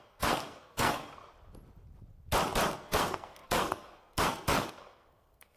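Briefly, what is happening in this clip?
HK USP pistol firing a long run of shots on a USPSA stage, in quick pairs and rapid strings with brief pauses between strings.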